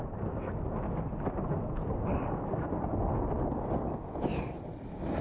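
Steady wind buffeting on the onboard microphone, a heavy low rumble, with water rushing along the hull of a Formula 18 catamaran sailing at speed.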